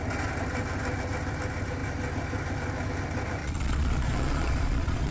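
Carbureted Massey Ferguson tractor engine running on its new carburetor, getting louder and heavier about four seconds in.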